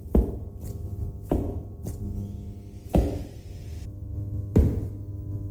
Sound effects > Natural elements and explosions
Walking on stone - KOA
walking, footsteps, stone